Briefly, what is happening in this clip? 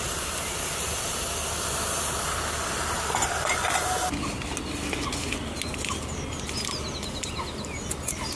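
Gas canister camping stove burner hissing steadily under a titanium pot of water coming to the boil.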